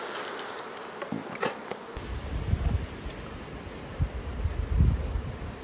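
Honey bees buzzing around an open hive, a steady hum. From about two seconds in, a low rumble joins it underneath.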